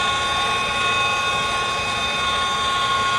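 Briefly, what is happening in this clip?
Brazing torch burning steadily on a compressor's copper refrigerant line.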